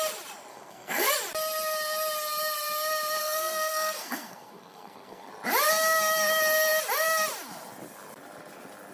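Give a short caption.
Husqvarna two-stroke chainsaw ripping a log lengthwise: several stretches of steady high-revving cutting, each dipping briefly in pitch, separated by drops to a quieter idle.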